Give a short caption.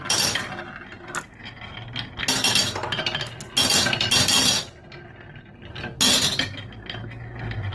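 Glass marbles rolling down a HABA wooden zigzag marble slope, a steady rumble full of small clicks as they bounce through the carved curves.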